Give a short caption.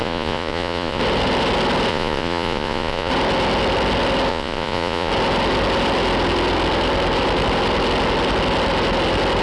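Motorcycle engine running steadily at cruising speed, its pitch nearly constant, over a steady rushing noise.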